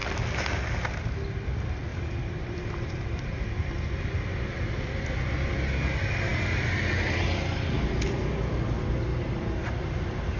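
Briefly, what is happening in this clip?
Roadside traffic: a steady low rumble with the faint hum of passing motor engines coming and going, and a few light clicks.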